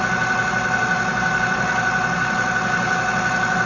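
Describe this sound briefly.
U.S. Saws one-man polyurea joint-fill pump running steadily, a constant hum with a whine, as it pumps the last of the material out of its nearly empty tank before a xylene flush.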